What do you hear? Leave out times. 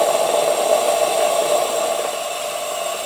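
Coleman NorthStar gasoline lantern lighting.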